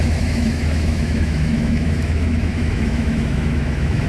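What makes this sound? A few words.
outboard motor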